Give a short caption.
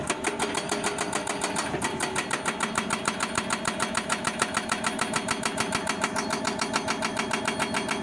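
Excavator-mounted hydraulic breaker hammering into hard, stony ground: a rapid, even series of chisel blows over the excavator's steady engine.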